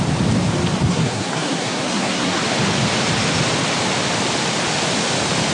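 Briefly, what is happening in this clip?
Wind on an outdoor microphone.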